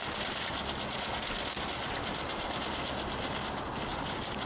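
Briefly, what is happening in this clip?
Steady wind noise on the microphone at the water's edge: a low rumble under a constant hiss.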